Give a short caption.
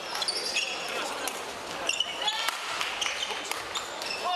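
Badminton doubles rally on an indoor court: rackets striking the shuttlecock in quick exchanges, with sport shoes squeaking sharply on the wooden hall floor, all ringing in a large hall.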